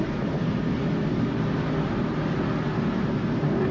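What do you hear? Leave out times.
Dodge Challenger engine running under way, heard from inside the cabin over road noise.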